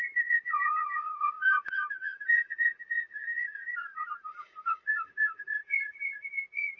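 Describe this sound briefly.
A tune whistled alone, without accompaniment.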